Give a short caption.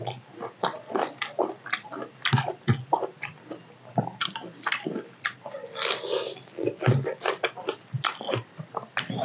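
Close-miked mouth sounds of a man eating rice and fish curry by hand: wet chewing and rapid lip-smacking clicks.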